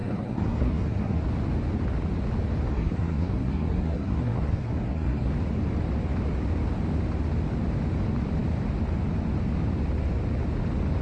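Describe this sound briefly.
Steady drone of a Cessna 172's piston engine and propeller, heard from a wing-mounted camera with wind rushing over the microphone.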